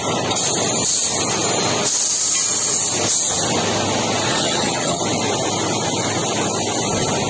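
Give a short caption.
Steady loud machinery noise of a factory floor around a tube packing and stacking line.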